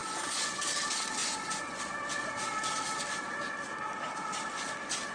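Footsteps rustling and crackling through dry fallen leaves in irregular bursts, busiest in the first second and again near the end.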